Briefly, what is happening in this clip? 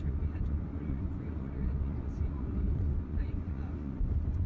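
Car interior road and engine noise, a heavy steady low rumble while driving at speed.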